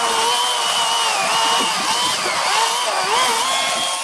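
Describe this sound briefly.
Greenworks Pro 60V brushless cordless chainsaw with an 18-inch bar cutting wood. Its electric motor whines steadily, the pitch dipping and recovering again and again as the chain loads in the cut.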